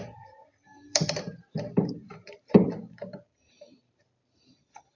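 Pliers clicking and tapping against a metal spring hose clamp on a washing machine's rubber hose: a few sharp clicks over the first three and a half seconds.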